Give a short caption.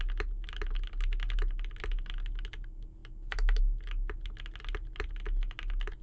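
Continuous fast typing on a Mode65 custom mechanical keyboard with lubed Marshmallow switches on a POM plate, hotswap PCB and GMK doubleshot keycaps: dense, even keystroke clacks.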